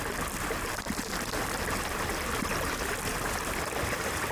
Vilkabrukiai, Lithuania, soundscape with VLF
Standing in the middle of the road with VLF receiver. distant streamlet, car passing by and distant lightnings cracklings on VLF...